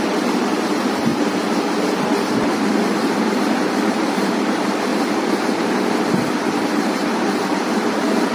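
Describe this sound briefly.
Steady, even hiss of background noise, like a fan or air conditioner running in the room.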